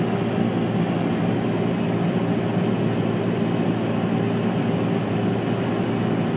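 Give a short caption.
Light single-engine airplane's piston engine and propeller running at a steady power setting, heard from inside the cockpit as a continuous drone with a hiss over it.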